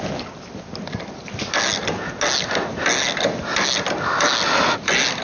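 Ratchet wrench clicking in short back-and-forth strokes as it turns the nut on a threaded-rod bearing press, drawing a roller bearing into a motorcycle rear suspension linkage lever. The strokes start about one and a half seconds in and come roughly twice a second.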